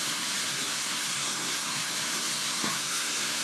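Bench-mounted glassworking torch burning with a steady hiss while fire-polishing a glass piece in its flame, with one faint tick about two and a half seconds in.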